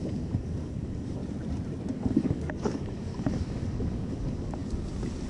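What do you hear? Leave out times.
Steady wind rumble on the microphone of a small open fishing boat at sea, with a few light clicks and knocks scattered through it.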